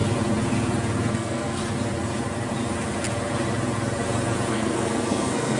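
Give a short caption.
Diesel-electric locomotive hauling a passenger train across a steel truss railway bridge.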